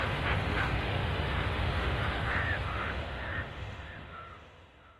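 Birds calling outdoors in a string of short, curved chirps over a low background rumble, the whole fading out near the end.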